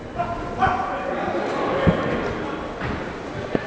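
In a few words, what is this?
crowd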